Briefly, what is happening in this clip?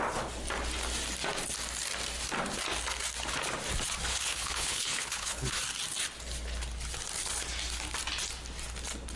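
Paper rustling and crinkling as sheets and manila folders are leafed through and handled near a table microphone, with many short crackles over a low steady hum.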